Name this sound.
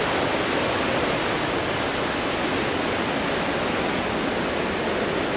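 waterfall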